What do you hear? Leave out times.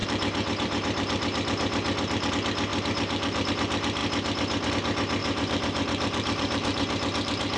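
Detroit Diesel 8V71 two-stroke V8 diesel cold starting.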